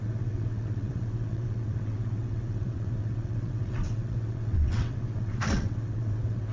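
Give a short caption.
Steady low hum of hotel room tone, broken by a few thumps and knocks.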